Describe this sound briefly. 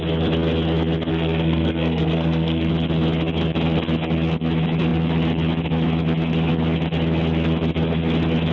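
Cessna 172P's piston engine and propeller running steadily in flight, a loud even drone heard inside the cabin.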